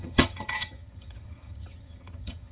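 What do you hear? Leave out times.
Tools and small hard objects handled on a workbench.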